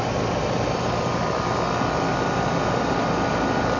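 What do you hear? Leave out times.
2012 Rheem 4-ton heat pump's outdoor unit running steadily in cooling mode: the even rush of the condenser fan with a steady hum under it.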